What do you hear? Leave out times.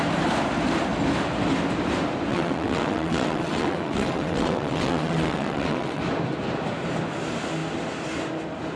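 Enclosed autorack freight cars rolling past: steel wheels clatter over the rail joints in quick, repeated clicks over a steady rumble.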